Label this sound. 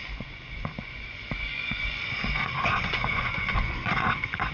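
dirt bike engine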